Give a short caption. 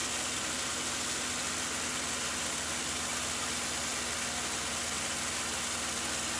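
Packard Merlin V-1650-7 V12 engine of a P-51D Mustang running steadily in flight, heard from inside the cockpit: a loud even drone that holds its pitch, over a steady hiss.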